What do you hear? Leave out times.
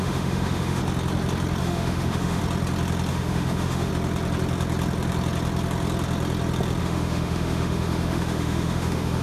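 Small tractor's engine running at a steady pace as the tractor drives along, heard from on board: a constant low drone that does not rise or fall.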